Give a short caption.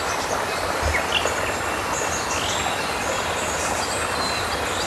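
Rainforest ambience: a steady rushing wash of noise with many small birds chirping and calling high above it, and a few soft low thuds.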